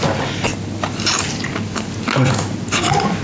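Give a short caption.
People biting into and chewing crispy extra-spicy fried chicken.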